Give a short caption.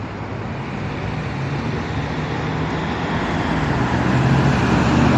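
Road traffic noise through a phone's microphone, growing steadily louder.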